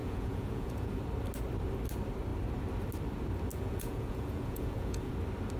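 Small, sharp metallic clicks of a hook pick working the pin stacks of a Dorma 3003 7-pin lock cylinder held under tension. These are irregular single ticks, roughly one or two a second, the small clicks a picker listens for as pins set.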